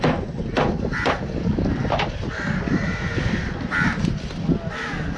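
A wooden club striking the spine of a large fish knife to drive it through a fish, five sharp knocks about half a second apart that stop about two seconds in. After that, crows caw in the background.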